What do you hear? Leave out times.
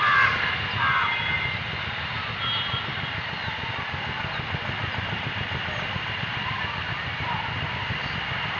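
A bird calling.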